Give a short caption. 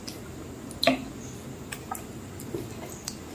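Fingers mixing and mashing cooked rice with curry on a plate.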